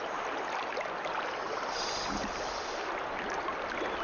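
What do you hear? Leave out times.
Shallow river current running steadily through a riffle, with a few brief louder splashes, one of them a hooked fish breaking the surface.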